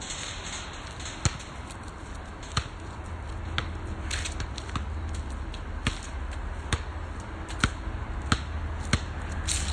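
Basketball bouncing on a hard outdoor court as it is dribbled: a string of sharp single knocks about a second apart, over a steady low rumble.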